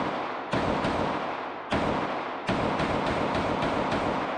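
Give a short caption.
Eleven pistol shots from a Taurus G2C 9mm, each with a long echo off the walls of an indoor range.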